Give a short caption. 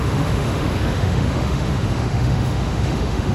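Steady city traffic noise: a low rumble of many car, bus and motorbike engines and tyres on a busy multi-lane road, with no single vehicle standing out.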